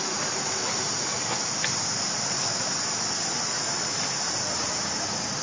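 A steady, high-pitched insect chorus that does not let up, with one faint tick about two seconds in.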